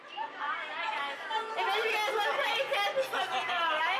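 Chatter of several voices talking and calling out at once, overlapping.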